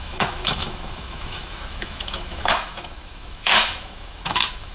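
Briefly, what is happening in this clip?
Metal clanks and knocks as a canteen cup and a steel GrillTop stove stand are lifted off a Trangia alcohol burner and set down: about seven sharp knocks at uneven intervals, several ringing briefly.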